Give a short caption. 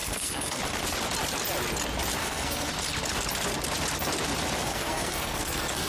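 Heavy, continuous gunfire from many guns at once, the shots overlapping rapidly with no let-up.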